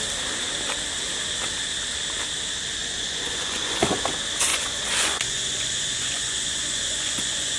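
Steady chirring chorus of forest insects, with a few short rustles and knocks about halfway through as a wicker basket is picked up and handled.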